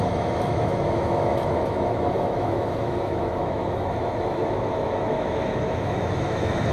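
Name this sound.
rumble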